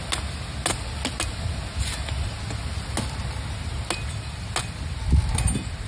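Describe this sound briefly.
A machete chopping the husks of green coconuts: a dozen or more sharp strikes at uneven intervals, some of them loud, over a low steady rumble.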